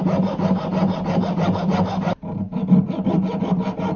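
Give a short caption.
Jeweller's piercing saw cutting through a brass chain link in quick, steady back-and-forth strokes.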